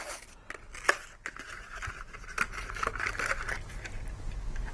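A die-cast car's blister pack being opened by hand: the clear plastic blister crinkling, with irregular sharp clicks and crackles as it is pried and peeled away from the cardboard card.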